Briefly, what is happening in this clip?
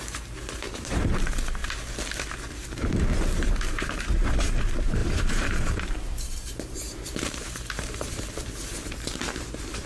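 Gym chalk, fresh blocks and soft reformed pieces, being crushed and crumbled by hand into powder: crisp crackles and crunches.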